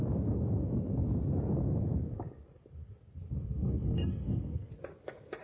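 Cooking noise at a frying pan: green onions tipped into a pan of sautéing onions and stirred with a wooden spoon. A low rustling noise runs for about two seconds, returns briefly around four seconds in, and is joined by several light clinks and knocks of utensils.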